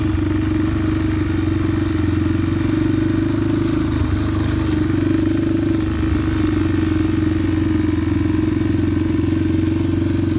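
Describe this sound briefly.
Small dirt-bike engines running at a steady low speed, with no big revs. The filming rider's own bike is close by, and a Yamaha PW50's little 49cc two-stroke is ahead.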